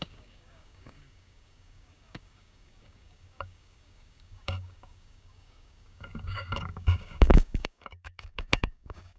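Foam-padded boffer weapons striking padded shields and bodies: scattered sharp smacks. A louder flurry of thumps and smacks comes a little past the middle, and the sound cuts out briefly after it.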